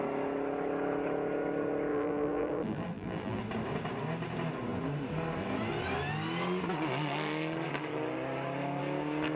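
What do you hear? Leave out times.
Rally cars under hard acceleration, engines revving up and dropping back as they shift up through the gears, over and over, with cars passing close by.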